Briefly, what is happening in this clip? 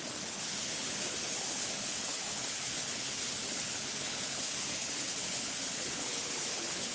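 Sprinkler jets spraying water, a steady hiss with no breaks.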